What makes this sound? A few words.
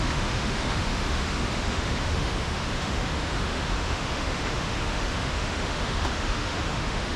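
waterfall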